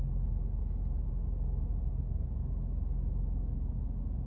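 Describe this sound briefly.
Car driving at steady speed through a road tunnel, heard from inside the cabin: a continuous low engine and tyre rumble.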